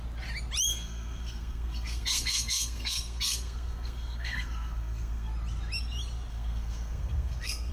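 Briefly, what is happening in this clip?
Rainbow lorikeets calling in a tree.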